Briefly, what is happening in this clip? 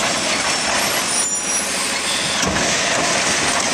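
Automizer automated side-loader garbage truck at work: its engine runs and revs while the hydraulic arm lifts, empties and sets down wheeled trash carts. Repeated bangs and clunks of the carts run through the engine noise.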